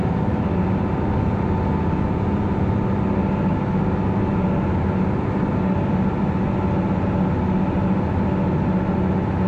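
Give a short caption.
International Harvester 1486 tractor's six-cylinder turbo diesel running steadily as the tractor drives across the field, heard from inside the cab.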